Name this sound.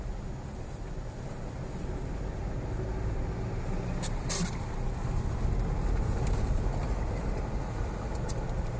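car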